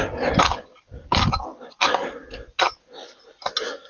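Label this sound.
hoe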